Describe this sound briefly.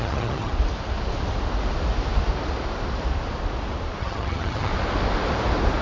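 Steady wash of ocean surf with wind buffeting the microphone as a low rumble.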